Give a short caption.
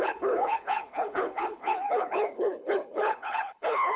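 A pack of dogs barking angrily, with many barks overlapping in a dense, continuous volley and only a few brief lulls.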